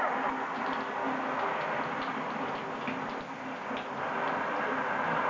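Shower water running, a steady even spray falling on the hand and tiled wall.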